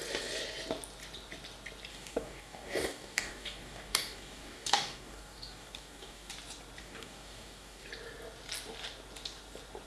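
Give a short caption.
Slurping and chewing instant pot noodles eaten from the cup with a fork: many short clicks and taps of the fork against the cup.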